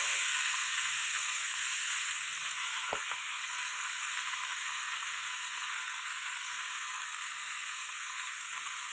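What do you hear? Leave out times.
Chopped water spinach (kalmi greens) hitting hot oil in a large wok and frying with a loud, steady sizzle that slowly eases.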